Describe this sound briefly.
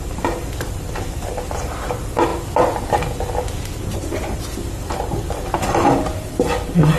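Wooden spatula stirring and scraping cashew pieces around a nonstick frying pan in ghee, with irregular knocks against the pan and light sizzling.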